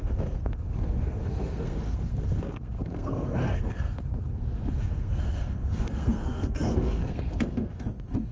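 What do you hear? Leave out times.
Wind buffeting the microphone, a steady low rumble, with a few light knocks and handling noises scattered through it.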